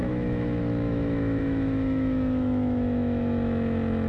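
Indian FTR 1200's V-twin engine running under way, with a short break in its note right at the start; its pitch then falls slowly and steadily as the revs drop.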